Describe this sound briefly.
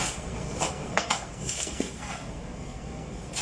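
Bakery workroom noise: a steady low machine hum with scattered knocks and clatters and a few short scraping rushes as bread rolls are handled and slid across a steel table.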